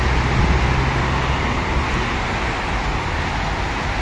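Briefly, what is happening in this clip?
Road traffic and idling vehicle engines outdoors: a steady wash of traffic noise with a low engine hum.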